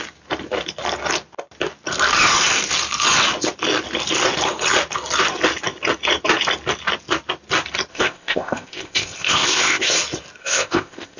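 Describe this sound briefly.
Close-miked eating.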